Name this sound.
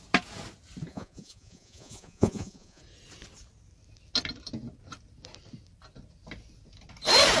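power drill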